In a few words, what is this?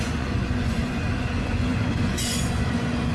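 freight train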